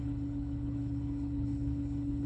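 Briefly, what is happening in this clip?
A steady low hum.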